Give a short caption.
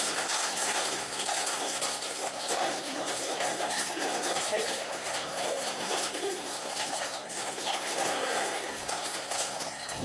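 Street ambience in a busy shopping lane: indistinct voices of passers-by over a continuous clatter of small clicks and knocks.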